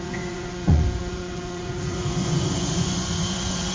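The enclosure door of a DMG Mori NTX 1000 machining center being opened, over the machine's steady hum. About a second in there is a single heavy thump, followed by a low rumble as the door runs open. From about two seconds in a hiss grows louder.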